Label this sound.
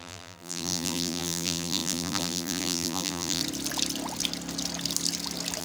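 water pouring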